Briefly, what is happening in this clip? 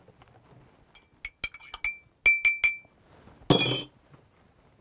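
A teaspoon clinking against a mug as a drink is stirred: a run of quick light clinks.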